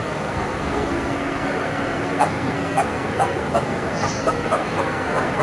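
Grey hornbill giving a rapid run of short, sharp call notes, about four a second, starting a little over two seconds in and lasting about three seconds, over a steady hiss of forest background.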